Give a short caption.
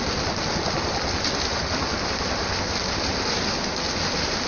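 Wildfire flames burning through brush and trees: a steady hissing crackle of burning vegetation with scattered sharper pops.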